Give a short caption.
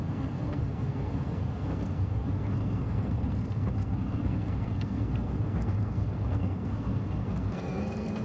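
Land Rover Discovery 3's 2.7-litre TDV6 diesel engine running steadily under load as it climbs a gravel track, heard from inside the cabin along with tyre and road noise.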